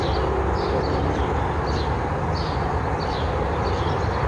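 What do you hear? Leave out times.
Outdoor ambience.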